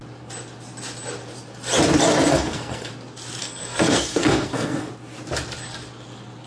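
Venom Mini Giant electric RC monster truck driving over tile, with a faint steady high whine. There is a burst of clattering about two seconds in, and the loudest sharp knocks come around four seconds in as the truck strikes and jumps the cardboard box ramp and lands.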